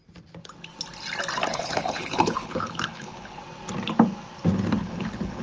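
Water being poured from a plastic bottle into a drinking glass until the glass is full, starting about a second in.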